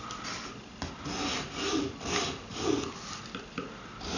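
Small three-cornered file rasping in short, quiet strokes across the fret slots of a rosewood fingerboard, a couple of strokes to each slot. It is widening the tops of the slots into a V so the new frets will press in easily.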